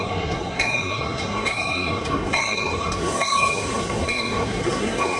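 Commuter train led by an EMD F59PHI diesel locomotive pulling in and passing close with its bilevel cars, its engine rumbling and a steady high squeal from the wheels. Over it, a crossing warning bell dings a little faster than once a second.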